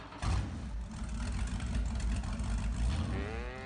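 A loud engine revs with a heavy low rumble, starting abruptly about half a second in. Near the end a pitched sound with a wavering pitch comes in.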